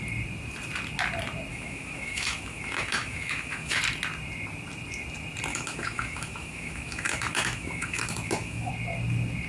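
Cat eating dry kibble from a bowl: faint, irregular crunches in short clusters, over a steady high-pitched hum.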